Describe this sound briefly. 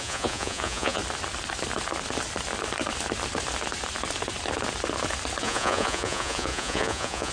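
Steady rain falling, a dense, irregular patter of many drops striking close by.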